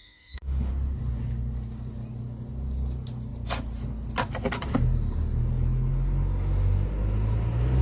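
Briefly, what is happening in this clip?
A few light metallic clinks of a spanner on the strut's nuts.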